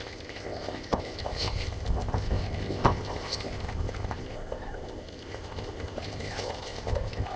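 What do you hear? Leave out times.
Kayak being paddled on open water: repeated paddle splashes and water lapping against the plastic hull.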